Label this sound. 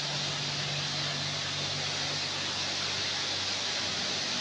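car wash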